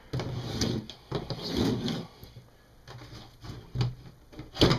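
Things being moved around and set down on a cluttered shelf: irregular shuffling and knocking, with one sharp knock near the end the loudest.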